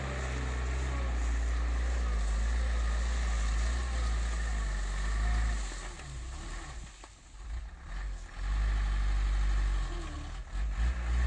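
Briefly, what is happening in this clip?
Engine of a Mitsubishi light truck loaded with sugarcane, running and getting steadily louder as it drives closer.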